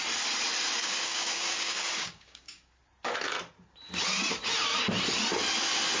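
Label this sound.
cordless drill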